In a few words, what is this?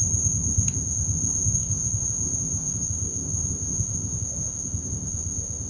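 cricket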